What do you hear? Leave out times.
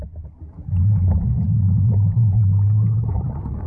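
A diver breathing through a scuba regulator underwater.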